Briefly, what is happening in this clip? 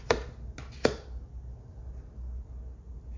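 Linestrider Tarot cards being flipped through by hand: a few quiet, sharp card clicks and slides as each card is moved off the front of the deck.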